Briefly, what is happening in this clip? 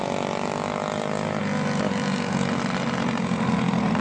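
Several Briggs & Stratton Animal four-stroke single-cylinder go-kart engines racing together, their overlapping notes rising and falling in pitch as the karts speed up and slow down.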